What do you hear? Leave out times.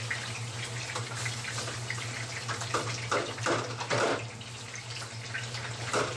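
Soy-sauced fried rice and sausages sizzling in frying pans, with a wooden spatula scraping and knocking against the pan at irregular moments as the rice is stirred. A steady low hum runs underneath.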